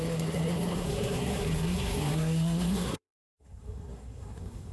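A motor vehicle engine running steadily with a low hum, rising slightly in pitch as it revs about two to three seconds in, then cut off abruptly. A quiet, even outdoor background follows.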